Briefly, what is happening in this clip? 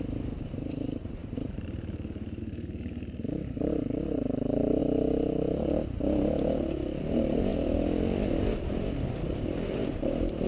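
Off-road motorcycle engine, its revs rising and falling again and again as it is ridden over rough ground, with clatter and rattling on top.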